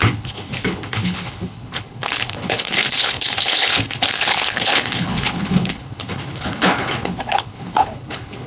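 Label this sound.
foil wrapper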